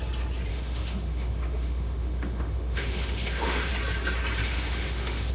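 Water poured from a plastic bucket into a glass aquarium tank, splashing steadily, with the splash growing brighter about two and a half seconds in.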